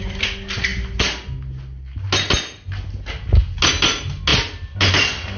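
Airsoft pistol firing a string of shots: about a dozen sharp pops at uneven spacing, mixed with knocks.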